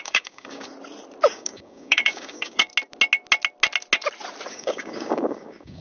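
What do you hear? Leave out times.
Mallet blows on a rusty stamped-steel oil pan, each a sharp knock with a short ring, struck to break the RTV sealant's hold on the engine block.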